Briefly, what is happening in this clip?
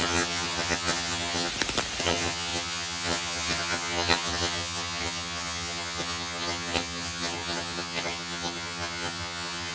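Heavy rain falling on a wet street and pattering on an umbrella held overhead, a steady hiss full of fine drop ticks.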